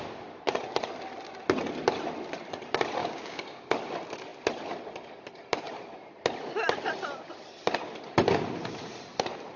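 Fireworks and firecrackers going off across the city: an irregular string of sharp bangs, about one or two a second, each trailing off in an echo.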